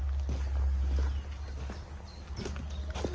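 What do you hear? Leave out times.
Footsteps on cobblestone paving, irregular short clicks, over a low steady hum.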